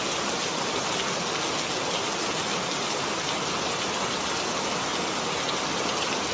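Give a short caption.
Steady rain falling, a dense even hiss of countless small drop ticks with no lulls or gusts.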